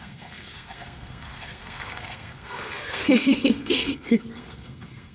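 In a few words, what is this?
vocalization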